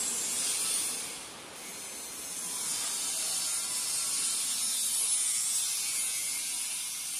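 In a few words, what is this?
ratchet wrench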